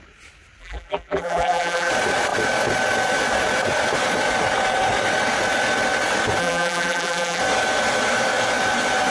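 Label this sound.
hair dryer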